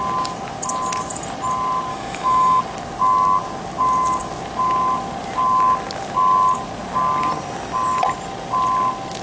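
Vehicle reversing alarm beeping steadily at one pitch, about three beeps every two seconds, with a single sharp click near the end.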